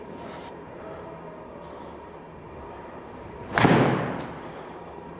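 A PXG 0317 ST blade iron striking a golf ball off a hitting mat: one sharp crack about three and a half seconds in with a short ring-out. The player judges the strike pretty good, though slightly off the heel.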